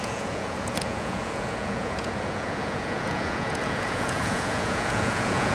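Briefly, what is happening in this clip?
CFR Class 41 electric locomotive hauling passenger coaches toward the platform: a steady rumble of wheels on rail with the locomotive's electrical hum and whine.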